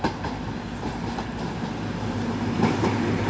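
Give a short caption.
High Speed Train (InterCity 125) running along the platform.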